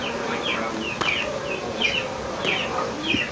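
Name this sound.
animal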